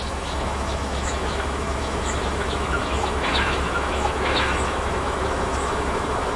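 Steady low hum under a constant noise hiss, with faint high chirps scattered through and two short hissy sounds about three and a half and four and a half seconds in.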